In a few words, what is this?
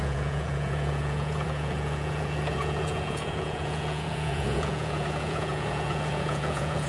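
bulldozer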